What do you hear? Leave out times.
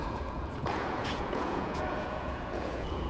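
Tennis ball struck by rackets and bouncing on the court during a rally.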